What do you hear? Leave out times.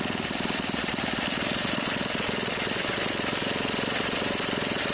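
A Magnum FS91AR four-stroke glow engine driving a propeller runs at high speed on its break-in run.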